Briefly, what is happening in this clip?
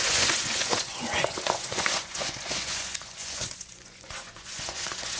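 Paper packaging crinkling and rustling as hands handle a torn-open padded mailer and pull out its paper-wrapped contents, with many small crackles.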